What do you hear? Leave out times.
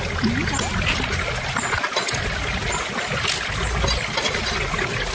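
Water trickling faintly, with scattered sharp clicks and knocks at irregular intervals; the clicks are the loudest sounds.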